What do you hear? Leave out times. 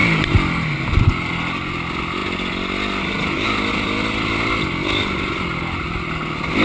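Dirt bike engine revving up and down as it is ridden over a motocross track, the revs climbing and dropping again and again with throttle and gear changes.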